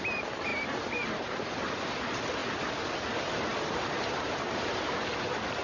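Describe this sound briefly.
Ducklings dabbling and splashing in a shallow basin of water, a steady wet, clicky patter of bills and feet.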